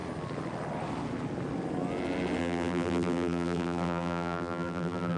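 Helicopter lifting off and climbing, its rotor and turbine running steadily, with a high whine that rises about one and a half seconds in and then holds.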